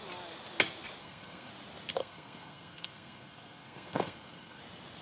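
A handful of sharp, separate knocks, about a second apart, then a short rustle of large banana leaves being spread on the ground about four seconds in.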